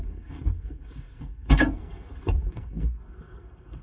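Handling noises in a small truck cab: rustling and a few knocks as the floor mat and seat are moved by hand, the loudest knock a little under two seconds in.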